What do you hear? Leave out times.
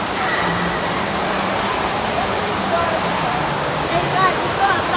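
Steady rushing and splashing of running water in an indoor water park hall, with faint voices of people around it.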